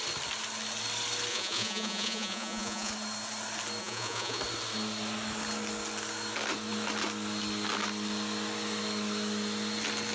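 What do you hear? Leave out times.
Bissell PowerForce Helix upright vacuum cleaner running steadily, with many sharp clicks and crackles as debris is sucked up off the carpet through its brush roll.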